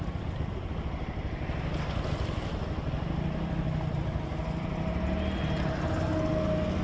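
Motorcycle engine running at low speed as it rides through shallow floodwater, with water swishing around the wheels over a steady low rumble.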